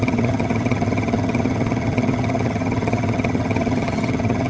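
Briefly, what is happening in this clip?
A steady, unchanging drone with a strong low hum and fixed higher tones, the sound track of a slow-motion video replay rather than live poolside sound.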